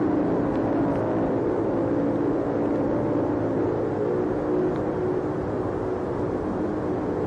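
Recording of a motorcycle-like engine drone picked up underground: a loud, steady mechanical hum whose pitch drifts slowly, over a rough noisy rush. It is offered as the sound of a motorcycle moving in a North Korean infiltration tunnel, an identification that has been disputed.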